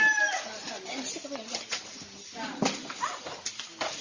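A rooster crowing, its long held final note ending about half a second in. Then quieter background sounds, with one sharp knock a little before three seconds.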